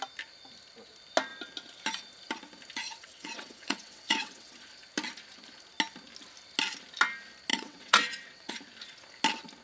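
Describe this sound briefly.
Chopped almonds, cashews and raisins frying in hot fat in a metal pot, sizzling, while a metal spoon stirs them with frequent sharp clinks and scrapes against the pot.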